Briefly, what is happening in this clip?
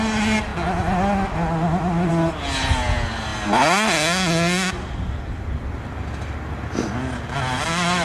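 Motocross dirt bike engines racing around a dirt track, revving up and backing off again and again as the riders take the jumps, with gear changes and a few louder close passes.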